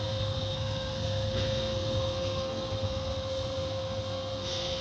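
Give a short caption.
Automatic tunnel car wash machinery running: a steady motor hum and constant whine under the hiss of water spray and spinning cloth brushes, with three brief swells of spray hiss.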